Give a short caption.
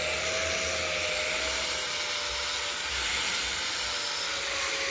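Electric angle grinder with a sanding pad running against a rosewood axe handle.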